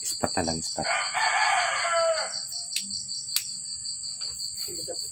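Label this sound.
rooster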